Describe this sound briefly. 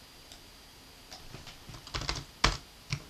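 Keystrokes on a computer keyboard.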